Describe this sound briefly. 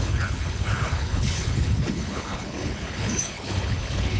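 Open-top hopper cars of a CSX freight train rolling past: a steady low rumble of steel wheels on rail.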